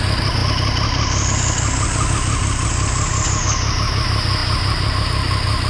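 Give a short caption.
Motorcycle engine idling with a steady low thrum.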